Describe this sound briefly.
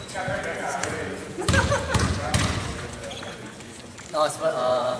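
Basketball being played on a hardwood gym floor: the ball bouncing, sneakers squeaking and voices calling out, echoing in the hall.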